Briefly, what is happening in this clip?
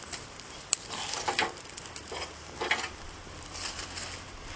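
Small fire of twigs and dry leaves crackling in a metal fire stand, with irregular snaps and rustles as twigs are fed in and handled.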